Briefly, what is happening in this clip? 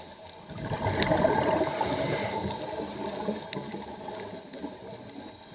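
A scuba diver breathing through a regulator, heard faintly through an underwater camera housing.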